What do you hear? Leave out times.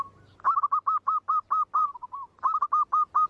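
Zebra doves (perkutut) cooing.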